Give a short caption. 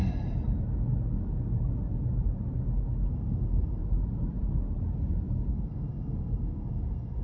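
Steady low road and engine rumble heard inside a moving car's cabin.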